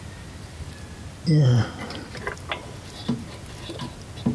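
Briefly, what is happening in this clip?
Mostly quiet.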